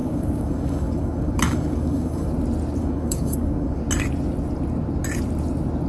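Metal utensil mixing saucy instant noodles on a plate: wet stirring with about six sharp clinks of metal against the plate, a second or two apart, over a steady low hum.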